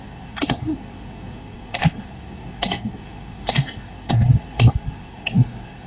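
Computer mouse clicking: about seven short clicks at uneven gaps of roughly a second, with near silence between them.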